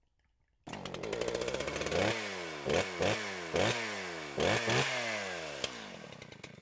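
A small engine starts abruptly about half a second in, running fast, then is revved in a series of quick throttle blips with the pitch falling away after each, before cutting off suddenly near the end.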